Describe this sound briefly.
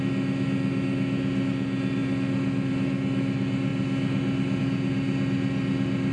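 Steady drone of a ship's engines, an unchanging hum of several held tones over a low rush of noise.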